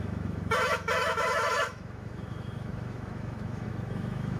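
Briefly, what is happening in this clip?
Motorcycle engine running steadily while riding, with horn sounds over it.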